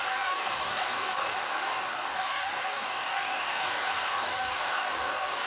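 Handheld heat gun blowing steadily on alcohol ink on a turning tumbler, a rush of air with a steady whine in it.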